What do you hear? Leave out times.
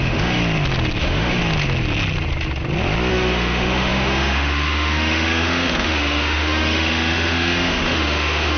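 Race motorcycle engine heard on-board, pulling away and accelerating hard.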